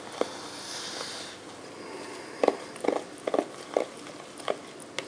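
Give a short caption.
Fingers raking through damp powdered fishing groundbait in a bait bowl, working in the water: faint soft squelching and crumbling.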